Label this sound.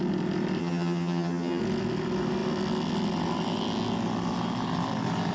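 kart engine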